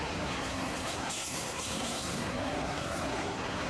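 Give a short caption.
A freight train passing close by.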